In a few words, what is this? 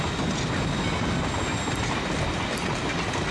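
steam train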